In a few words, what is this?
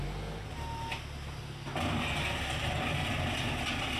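forklift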